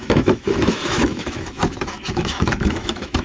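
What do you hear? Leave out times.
Handling noise: a clear plastic mini-helmet display cube and a cardboard box being handled, giving an irregular run of light clicks, taps and soft rustles.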